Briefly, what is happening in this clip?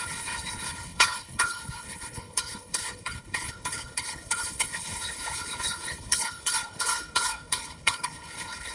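Metal spatula scraping and clattering on a flat iron griddle (tawa) as an egg, butter and cheese mixture is stirred and spread, over a steady sizzle of frying.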